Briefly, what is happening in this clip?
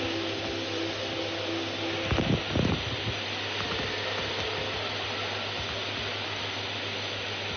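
Steady room hiss and a constant low hum picked up by a phone microphone.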